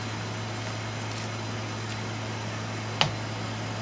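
A steady low hum, with a single sharp click a little past three seconds in.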